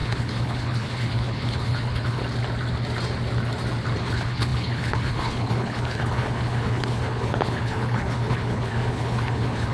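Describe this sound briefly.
Steady rainfall with a low hum underneath, broken by a few sharp drip clicks.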